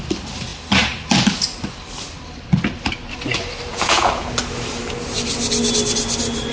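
Clip-on lid of a plastic storage tub being unclipped and lifted off: several sharp plastic clicks and knocks, then a short rustle as the lid comes away. A faint steady hum comes in near the end.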